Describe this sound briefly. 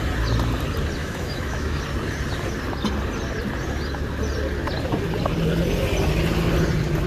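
Street ambience.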